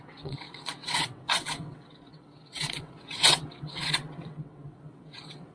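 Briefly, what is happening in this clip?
Metal butter knife spreading butter on dry toast.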